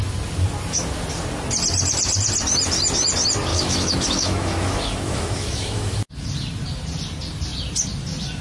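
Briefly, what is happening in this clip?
A caged brown-throated sunbird (sogon) singing vigorously.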